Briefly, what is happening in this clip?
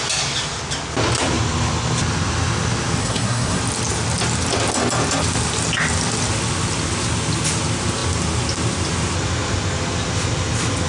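Donut dough frying in a deep fryer, a steady sizzle of oil over a low hum, broken by several sharp knocks and clacks.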